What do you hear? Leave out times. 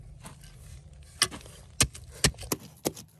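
Hand hoe chopping into pebbly soil.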